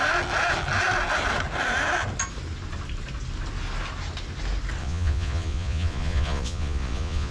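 Steel wire rope being pulled through a pulley and along the hull, a loud rasping scrape for about three seconds that stops suddenly with a click. After that, faint clicks of the wire rope and its fittings being handled over a low rumble.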